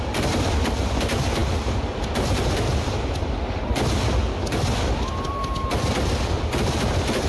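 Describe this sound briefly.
Kerala temple-festival fireworks barrage (vedikettu): a dense, unbroken string of loud firecracker bangs going off in rapid succession.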